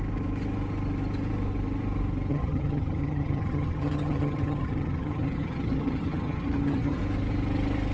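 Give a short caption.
A 2021 Honda Pioneer 520 side-by-side's single-cylinder engine running steadily while driving.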